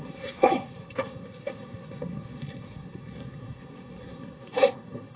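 Metal target plates being handled, knocking a few times, each knock with a short metallic ring. The loudest knock comes about a second in and another near five seconds.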